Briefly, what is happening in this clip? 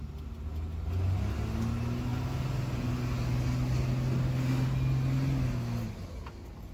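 Isuzu 6BD1-T turbo-diesel inline-six of a 1991 Isuzu FTR dump truck, running straight-piped with its blown muffler cut off, heard from inside the cab as the truck drives.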